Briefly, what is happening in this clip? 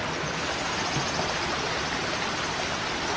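Steady rush of a shallow stream running over stones, with faint high bird chirps now and then above it.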